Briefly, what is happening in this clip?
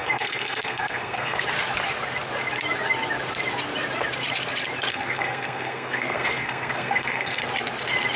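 Small screwdriver clicking and scraping on the tiny screws of an early-2008 MacBook Pro's metal memory cover as they are turned out: light, irregular ticks, some in quick clusters.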